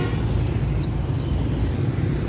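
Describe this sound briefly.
Road traffic with motorbike and car engines passing close.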